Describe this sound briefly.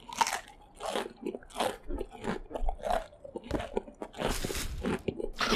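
Repeated crunchy bites and chewing of a raw zucchini, one crisp crunch after another.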